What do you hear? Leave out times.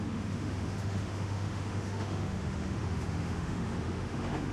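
A steady low mechanical hum, like an engine running, with a few faint clicks over it.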